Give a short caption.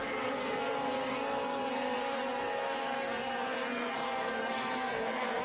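Engines of several small racing boats running flat out at once, a steady, unbroken engine whine with slight wavering in pitch.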